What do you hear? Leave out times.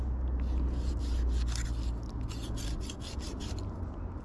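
A knife cutting through a coho salmon's head and fin bones in quick, repeated scraping strokes, with a few heavier knocks later on as the head is separated.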